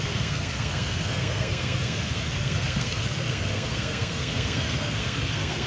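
Steady heavy rain falling on a flooded stream and its rocks, an even hiss.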